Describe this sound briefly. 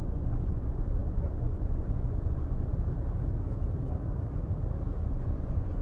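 Steady low rumble and rush of a car ferry under way, heard from its open deck, with no separate events standing out.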